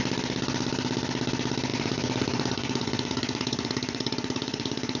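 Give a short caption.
Engine of a mud boat tiller running steadily at a constant speed.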